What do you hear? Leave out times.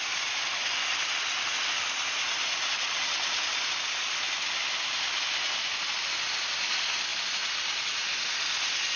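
Many battery-powered plastic toy trains running together on plastic track: a steady, high whirring and rattling of small motors, gears and wheels.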